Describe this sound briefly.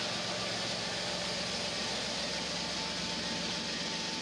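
EMD G12 diesel locomotive's two-stroke EMD 567 V12 engine working hard as it pulls away.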